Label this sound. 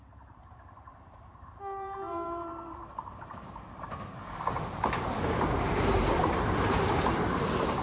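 train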